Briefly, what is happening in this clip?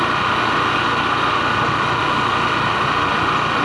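A vehicle driving steadily along a paved road.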